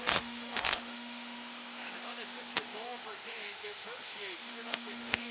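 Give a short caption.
Arena goal horn sounding a long steady tone.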